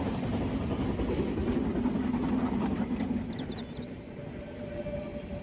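Harz narrow-gauge (HSB) steam train running past: a loud, dense rumble of the locomotive and the coaches' wheels on the rails, heaviest in the first half and easing as the coaches go by.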